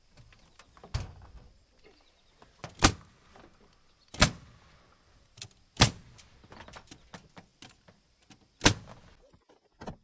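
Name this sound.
power saw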